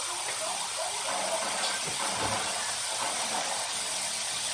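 Bacon pieces frying in a non-stick wok, giving a steady sizzling hiss.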